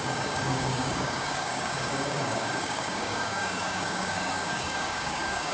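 Steady, even machine hiss with a low hum and a faint constant high whine, the sound of fans or moving air.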